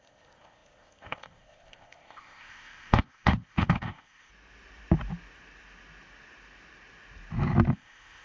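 Shallow river rapids rushing over rocks, heard right at the waterline: a muffled underwater rush at first, then a steady water hiss broken by a run of loud, irregular splashes close to the microphone.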